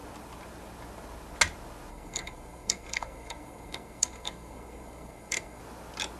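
Sharp plastic-and-metal clicks and taps from a Threadripper TR4 CPU socket's spring-loaded rail frame, with its clear plastic cover, being released and lifted by its blue tabs. There are a dozen or so irregular clicks, the loudest about a second in and another near the end.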